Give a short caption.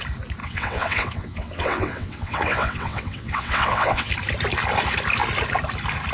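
Water sloshing and splashing in irregular bursts, over a steady low hum.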